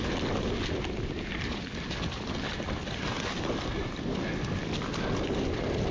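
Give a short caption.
Wind buffeting the action camera's microphone over the rumble and rattle of a full-suspension mountain bike riding fast over a rough forest trail, with many small clicks and knocks from the bike.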